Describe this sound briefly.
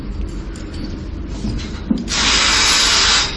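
Building-site work: scattered knocks and clatter from workmen.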